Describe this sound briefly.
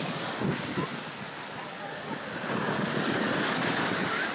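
Ocean surf breaking and washing in, with wind buffeting the microphone.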